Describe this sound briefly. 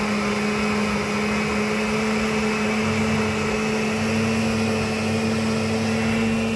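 Osterizer Galaxie blender running steadily, blending cucumber and water into a green purée; a continuous motor hum and whine whose pitch creeps up slightly over the run.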